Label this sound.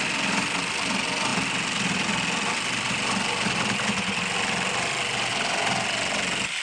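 reciprocating saw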